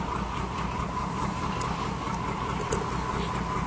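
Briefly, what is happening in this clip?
Engines of a 2003 Luhrs 34 Convertible running at low speed as the boat manoeuvres into its slip: a steady low rumble with a faint whine above it.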